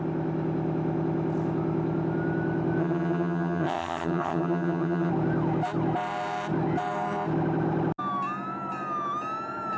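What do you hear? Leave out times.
Several fire truck sirens sounding at once, slow rising and falling wails changing to rapid yelps and back, over a steady low drone.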